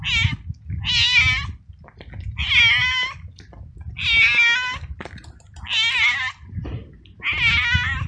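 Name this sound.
cat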